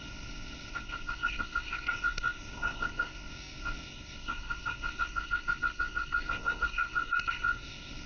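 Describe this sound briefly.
Pre-dawn African bush night chorus.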